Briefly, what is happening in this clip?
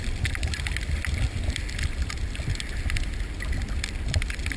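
Underwater sound heard through a submerged camera: a steady low rumble of water moving in rough surge.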